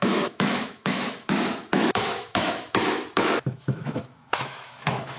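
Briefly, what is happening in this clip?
A hammer driving nails into a wooden ceiling joist.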